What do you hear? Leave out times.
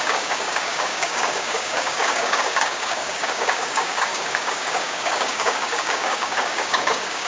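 Heavy downpour: a steady, even hiss of rain with many close drops ticking and splashing on hard surfaces.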